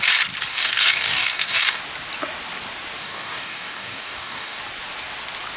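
A food wrapper crinkling in short bursts for about two seconds as a pastry is taken from it.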